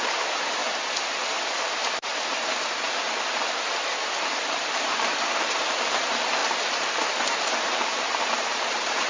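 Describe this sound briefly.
Steady rain falling on fields and trees.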